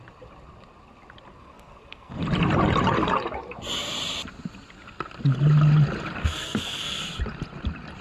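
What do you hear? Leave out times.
Scuba regulator breathing underwater.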